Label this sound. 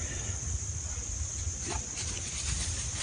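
dog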